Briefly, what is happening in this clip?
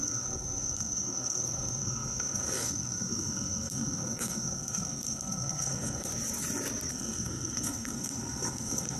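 Crickets chirring steadily in one high, continuous trill, with scattered sharp clicks and snaps.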